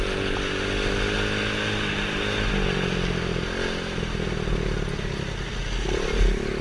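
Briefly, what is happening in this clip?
Small 110cc quad's single-cylinder four-stroke engine running under way, heard from the rider's helmet with wind hiss.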